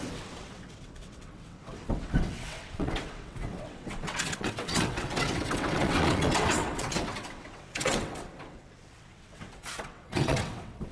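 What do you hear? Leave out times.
Old Hansen & Bjørnerød traction elevator travelling: irregular clunks and knocks.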